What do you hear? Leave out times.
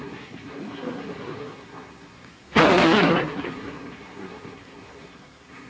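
Battle sounds: a few sharp shots.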